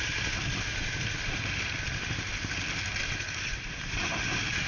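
BMW F800GS parallel-twin motorcycle engine running at low speed with a steady low rumble.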